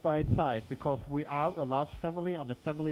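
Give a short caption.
A man's speech played back from a recording made with a close-talking microphone, with low pops from plosives and breath because the microphone sat in the breath stream. The speech sounds forced and emphatic, the Lombard effect of speaking in a loud, noisy room.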